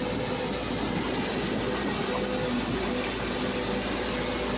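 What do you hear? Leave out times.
Volvo EC210D crawler excavator running: a steady diesel engine drone with a hydraulic whine, as the machine moves and swings on its steel tracks. There are a few sharp knocks.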